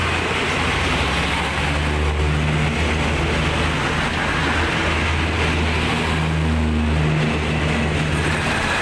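A large engine running steadily: a low rumble with a hiss over it, and a hum whose pitch shifts slightly now and then.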